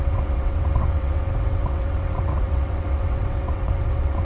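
Steady low electrical hum with hiss in the recording, with a few faint light ticks.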